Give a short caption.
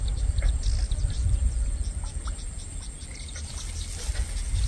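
Outdoor pond-side ambience.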